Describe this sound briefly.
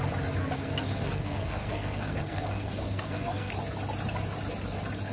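Water trickling steadily over a low, steady hum.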